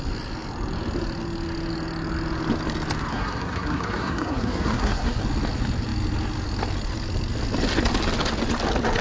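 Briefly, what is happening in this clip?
Street traffic.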